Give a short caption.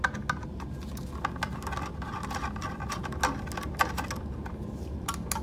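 5 mm steel nut driver clicking and rattling on the metal standoffs of a print head's data connector as they are unscrewed.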